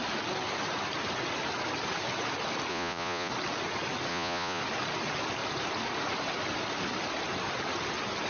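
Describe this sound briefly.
Shallow rocky creek rushing over stones and small cascades.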